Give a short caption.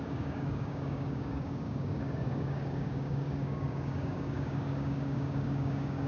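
Steady low mechanical hum of metro station equipment, with two held low tones and no change throughout.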